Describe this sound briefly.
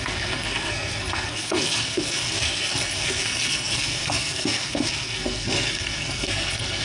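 Minced turkey sizzling steadily in a frying pan as it is stirred with a wooden spatula, with scattered light knocks and scrapes of the utensil against the pan.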